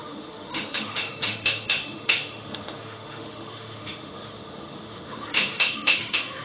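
Stick (arc) welder's electrode striking short arcs on steel angle iron and round bars, tack-welding a window grille: a quick run of about seven short bursts starting about half a second in, then four more near the end.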